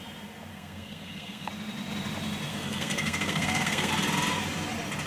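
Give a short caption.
Steady low engine hum in the background.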